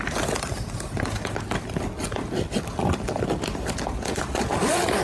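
Plastic strapping-band strips crinkling and clicking in the hands as their ends are tucked under the woven strips of a bag: an irregular scatter of small, sharp ticks.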